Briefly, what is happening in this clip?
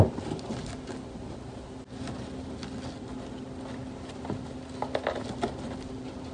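A pet rat scrabbling and tapping as it moves over artificial turf and pushes into a cardboard box.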